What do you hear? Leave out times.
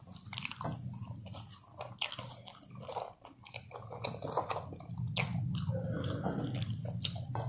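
Close-miked eating by hand: fingers mixing and squeezing rice against a plate, with many small clicks and crackles, and chewing and crunching of mouthfuls.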